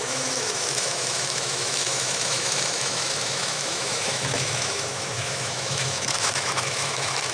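Homemade hot-wire foam cutter slicing through a foam block: a faint, steady sizzling hiss over a low hum, with crackling in the last couple of seconds as the foam is pushed through the wire.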